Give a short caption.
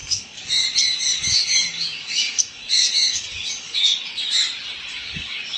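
Many captive small parrots calling over one another in an aviary, a constant high chatter of short overlapping calls.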